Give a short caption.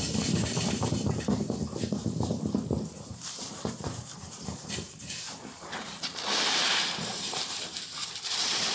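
Hands squeezing and kneading a suds-soaked sponge in soapy water: wet squelching and crackling foam, with a few louder swells of hissing water as the sponge is pressed.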